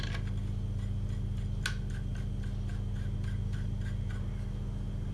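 Plastic pan handle being twisted into a Weifeng WT-3560 tripod head: a sharp click, then a run of light ticks about four a second, over a steady low hum.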